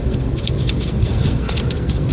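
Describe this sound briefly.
Paper cutouts handled and pressed down onto a paper collage by hand: a few short scratches and rustles of paper on paper, over a steady low hum.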